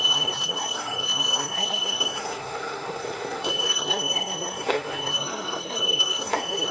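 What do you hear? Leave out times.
Small robot vacuum cleaner running with a steady whirring hum.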